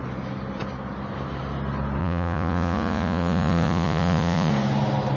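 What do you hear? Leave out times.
A motor vehicle's engine passing by.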